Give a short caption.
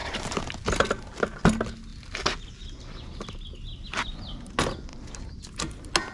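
Handling noise of a folding fat-tire electric bike being lifted and set down: its metal rear rack and aluminium frame clank and knock, with many separate sharp clicks and thumps scattered through.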